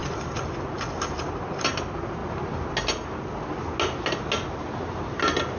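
Metal socket wrench clinking and knocking against bolts and the aluminium engine case as two 10 mm bolts are fitted and tightened on a Honda CD100 engine. The clinks are sharp and irregular, about one a second.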